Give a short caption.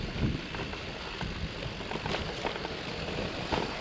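Trek mountain bike rolling down a dirt singletrack: knobby tyres rumbling over dirt and stones.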